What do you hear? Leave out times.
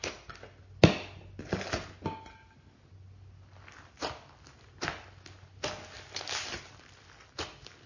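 Hands squishing and stretching slime mixed with small foam beads: a steady crinkly crackle from the beads.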